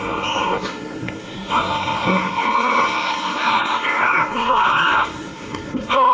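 Newborn baby crying: uneven wailing from about one and a half seconds in, then a long, loud, steady cry that begins near the end.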